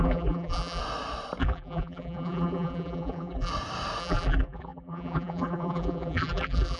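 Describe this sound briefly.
Scuba diver breathing through a regulator underwater.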